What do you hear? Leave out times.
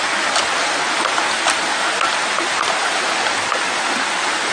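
Steady hiss of running water, with a scattered handful of sharp clicks and ticks.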